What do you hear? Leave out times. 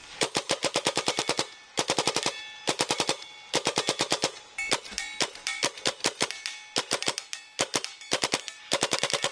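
Belt-fed, full-auto .22-calibre air rifle powered by high-pressure air, firing pellets: three single shots.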